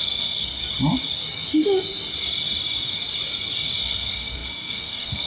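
Steady high-pitched insect chorus of several thin, pulsing tones, with two short voice sounds about a half and one and a half seconds in.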